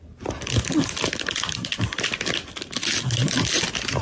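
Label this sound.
card pack wrapper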